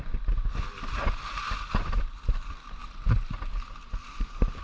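Water sloshing around a small boat, with many scattered small knocks and clicks over a steady hiss.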